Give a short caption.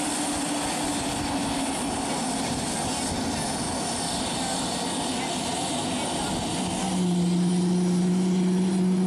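Two-seat F/A-18 Hornet's twin jet engines running at idle, a loud steady rush of jet noise.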